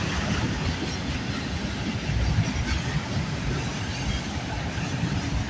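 CN mixed freight train's cars, auto racks among them, rolling steadily past on the rails.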